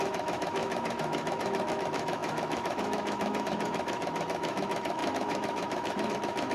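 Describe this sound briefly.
CNY e960 portable computerized embroidery machine stitching at speed: a rapid, even chatter of needle strokes over a steady motor whine.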